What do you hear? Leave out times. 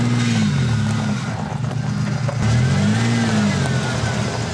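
Pickup truck engine revving up and dropping back in repeated swells as it pushes another car bumper to bumper.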